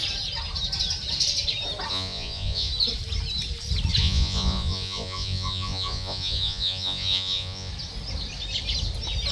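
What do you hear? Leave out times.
A backyard flock of chickens clucking, with a rooster crowing, over a steady high chatter of small calls.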